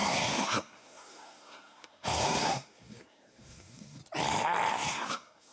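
A man snoring loudly: three long snores about two seconds apart, with quieter breathing between them.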